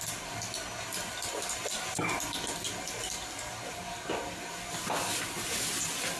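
Close-miked eating sounds: wet crunching, clicking and smacking as a slice of cucumber is chewed. A louder wet mouth sound comes about two seconds in.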